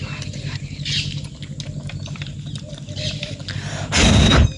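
Puppies eating and licking from a small plastic tray, soft wet smacking with tiny clicks. About four seconds in, a brief loud rush of noise lasts about half a second.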